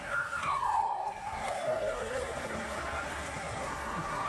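A vehicle siren wailing: each cycle holds a high tone for a moment, then falls slowly over about four seconds, starting again near the end, over steady traffic noise.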